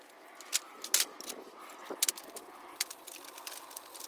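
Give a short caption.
Many sharp clicks and crackles with metallic clinks as a freshly poured Petrobond sand mould is opened and the hot casting is worked out of the sand with tongs.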